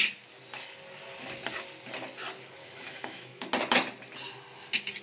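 A spoon stirring and scraping masala in a pan, with a cluster of loud scrapes at the start and another about three and a half seconds in, over the faint steady sizzle of the masala frying in oil.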